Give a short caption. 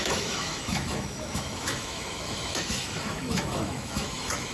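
Automatic bottle capping machine and conveyor running.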